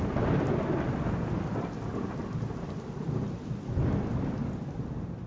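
Steady rain with thunder, swelling about three and a half seconds in and fading out at the end.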